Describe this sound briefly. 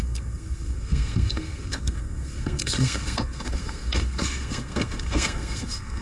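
Hand-tool clicks and small metal knocks as bolts are worked loose on a car seat's back frame, scattered irregularly over a low steady hum.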